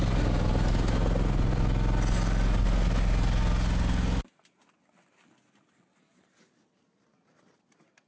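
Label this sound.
snow blower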